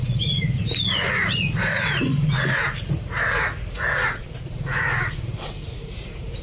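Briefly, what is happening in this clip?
Birds cawing in the background.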